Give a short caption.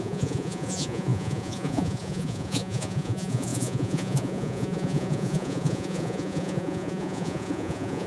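Car engine and road noise heard from inside the cabin while driving on a wet road: a steady low hum with a few light clicks.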